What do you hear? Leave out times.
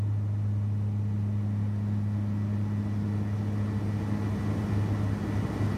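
Cabin drone of a BAe Jetstream 32's Garrett TPE331 turboprops in flight.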